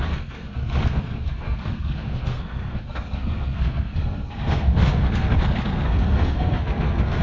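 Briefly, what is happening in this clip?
Car cabin noise while driving on a rough unpaved gravel road: a steady low rumble of tyres and engine, with frequent small knocks and rattles as the car rides over stones.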